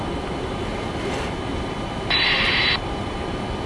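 Steady rumble and hiss on a Boeing 747-400ERF's flight deck on the ground. About two seconds in comes a short, sharp-edged hissing burst with a thin steady tone in it, lasting under a second.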